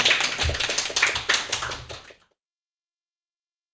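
A small group of people applauding, a dense patter of hand claps that cuts off suddenly about two and a half seconds in.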